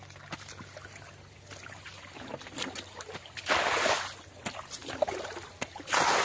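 Shallow water sloshing in a waterlogged field: two splashy swishes, about four and six seconds in, with small clicks and faint trickling between.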